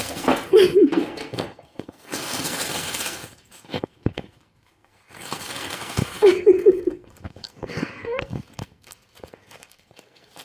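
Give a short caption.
Plastic packaging crinkling and rustling in several long bursts as dogs tear at and shake wrapped treats from a gift box. A few brief vocal sounds come in between.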